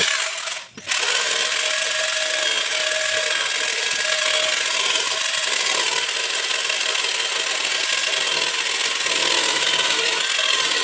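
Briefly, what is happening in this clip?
Electric drill in a homemade wood-mortising rig running under load as its bit bores into a timber block, the motor whine wavering with the load.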